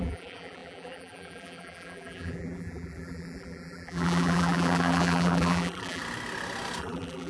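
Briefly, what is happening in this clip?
Jet engines on hobby-built jet vehicles running with a loud, steady low drone, heard as a string of short clips that cut abruptly from one to the next.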